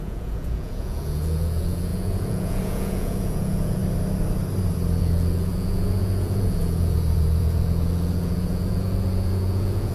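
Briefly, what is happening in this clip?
Cabin sound of a New Flyer D40LF city bus under way: its 8.9-litre Cummins ISL9 diesel and road noise as a steady low rumble.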